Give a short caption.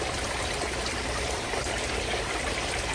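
Water trickling and splashing steadily over the rocks of a small garden pond waterfall, over a low steady hum.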